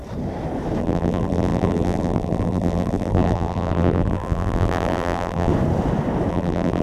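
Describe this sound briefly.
Wind rushing and buffeting the microphone of a skier's action camera during a downhill run, possibly mixed with skis sliding on snow.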